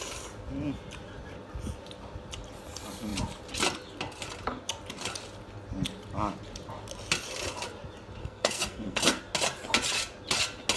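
Metal spoon and chopsticks scraping and clinking on a metal serving tray while the last scattered noodles are gathered up, as a run of sharp clicks that come thickest near the end. A few short low grunt-like sounds come in between.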